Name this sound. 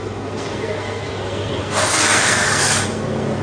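breath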